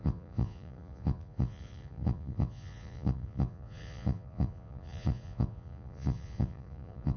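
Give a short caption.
Heartbeat sound.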